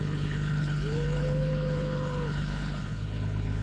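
A car engine idling with a steady low rumble. From about a second in, a long held tone rises, holds for about a second and a half, then falls away over it.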